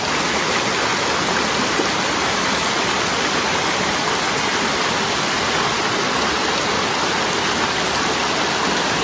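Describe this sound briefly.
A small mountain creek, running a little high, rushing and splashing steadily over rocks and small cascades.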